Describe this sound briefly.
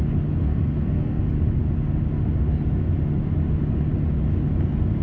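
Steady low drone of a Boeing 787's Rolls-Royce Trent 1000 turbofan engines at climb power, heard inside the passenger cabin, with a few steady low hums in the drone.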